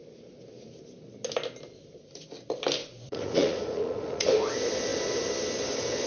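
A few metal clicks and knocks as the rusty snap hook and its spring are handled, then a Mahak bench grinder fitted with a wire wheel is switched on about halfway through, its motor whine rising as it spins up and then running steadily.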